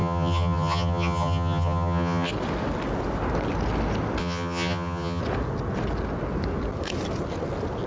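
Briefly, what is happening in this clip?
A dog lapping water from a birdbath.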